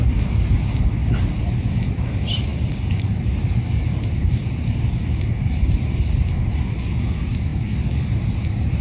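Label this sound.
cricket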